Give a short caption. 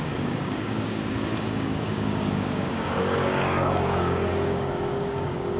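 KCIC400AF high-speed electric multiple unit passing at speed close by: a loud, steady rush of wheel and air noise over a low hum.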